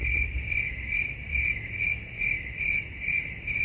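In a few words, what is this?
cricket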